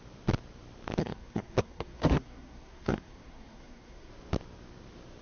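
Audio from an analog FPV video link: a steady electrical hum broken by about a dozen sharp crackles of static, some single and some in quick clusters, the interference noise of the radio video signal.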